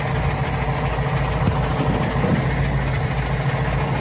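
Heavy truck engine running steadily at idle, its pitch even throughout.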